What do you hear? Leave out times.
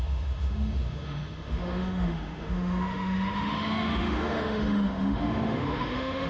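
Fourth-generation Pontiac Firebird drifting: the engine revs up and falls back again and again while the rear tyres squeal in several long stretches of sliding.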